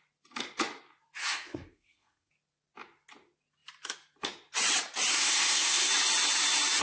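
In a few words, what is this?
cordless drill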